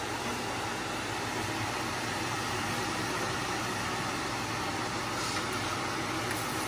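Over-the-range microwave's vent fan running over a gas stove: a steady hum and airy hiss.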